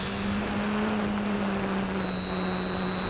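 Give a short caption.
Electric motor and propeller of a Pelikan Gama 2100 RC electric motor glider running under power, heard from a camera on board: a steady propeller hum with a high motor whine above it, over rushing airflow.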